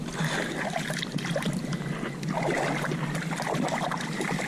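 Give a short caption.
Shallow lake water splashing and trickling softly as a young puppy paddles through it, with small scattered splashes.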